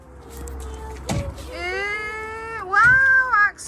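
A child's high voice making long, drawn-out wavering cries that slide up and down in pitch, loudest about three seconds in. A short knock comes about one and a half seconds in.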